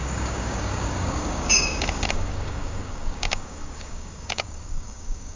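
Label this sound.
insects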